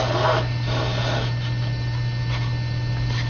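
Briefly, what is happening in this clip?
Nylon-type djembe tuning rope being threaded under and over the drum's vertical ropes and pulled through, making a few short rubbing swishes, over a steady electrical hum.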